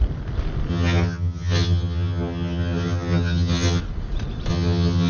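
BMX bike rolling over wooden deck boards: a continuous low rumble of tyres and wind buffeting the microphone, with rattling and a few sharp knocks, about a second in, near two seconds and near four seconds.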